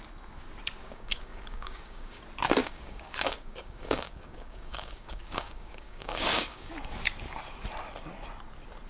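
Close-miked chewing of a mouthful of tteokbokki, with irregular mouth clicks, a few louder than the rest.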